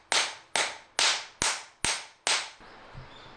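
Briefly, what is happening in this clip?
Red-hot iron being forged on an anvil.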